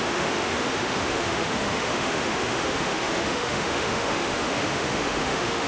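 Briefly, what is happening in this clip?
Loud, steady rush of creek water tumbling over a dam and through whitewater rapids. The creek is running fast and high after rain.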